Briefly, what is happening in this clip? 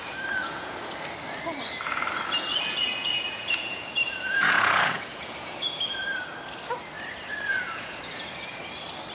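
Small birds chirping and twittering throughout, with five short, loud rushes of noise at irregular intervals.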